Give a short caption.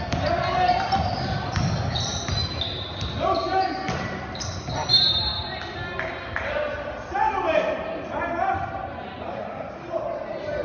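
Basketball game in a gym: a ball bouncing on a hardwood court under the voices of players and spectators calling out.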